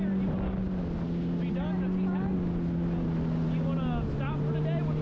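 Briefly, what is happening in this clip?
Yamaha VX Cruiser HO WaveRunner's 1.8-litre four-stroke engine running under way.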